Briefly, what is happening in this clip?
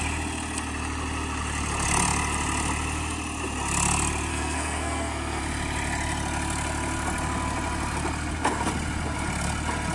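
Eicher 380 tractor's three-cylinder diesel engine running steadily under load while it pulls a rotavator through a flooded paddy field.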